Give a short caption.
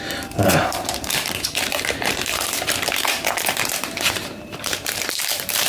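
Foil wrapper of a trading-card booster pack crinkling irregularly as it is handled and opened.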